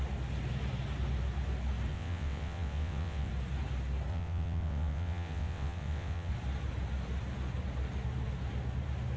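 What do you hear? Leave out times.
Jeep engine running as it drives along, heard from inside the vehicle as a steady low rumble with road and wind noise.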